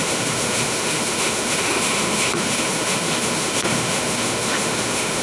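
Microfiber cloth rubbing faintly over the metal lid of a CPU seated in its motherboard socket, wiping the surface clean before thermal paste goes on. Two sharp clicks stand out, about two and a half seconds in and again just over a second later.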